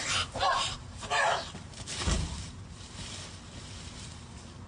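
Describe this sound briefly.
Stunt performers' short, hard vocal grunts of effort in a staged fight, four in quick succession.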